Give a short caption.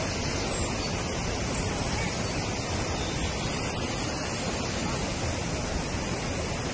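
Steady rush of rain-swollen floodwater running down a wadi and spilling over a low rocky fall.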